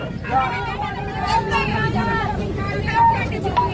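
A protest crowd shouting and calling out, many voices overlapping over a steady rumble of crowd noise.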